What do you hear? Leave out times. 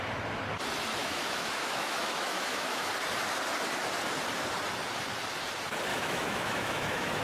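Small waves washing in on a sandy beach.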